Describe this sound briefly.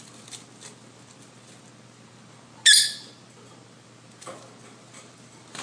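Lovebird picking and chewing at the straw fibres of a preening toy: faint, scattered crackling rustles and beak clicks.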